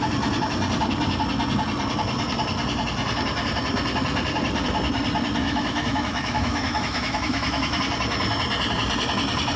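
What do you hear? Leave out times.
O scale brass Garratt model steam locomotive running along the layout track, its drive and wheels making a steady, rapidly repeating running noise.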